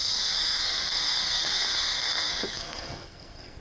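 Long draw on a tube-style e-cigarette: a steady hiss of air pulled through the tank's airflow and over the firing coil, holding for about two and a half seconds and then fading away.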